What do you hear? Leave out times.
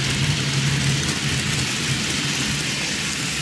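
Model trains running on the layout's track: a steady rushing rattle of small wheels on the rails over a low electric-motor hum, swelling and easing a little as the trains pass.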